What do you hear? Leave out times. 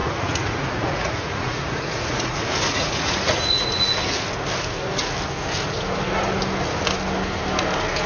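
A metal spoon and tongs clinking and scraping against stainless-steel bowls over a steady background hum.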